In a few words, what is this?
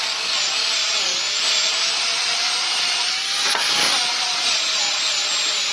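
hand saw, sander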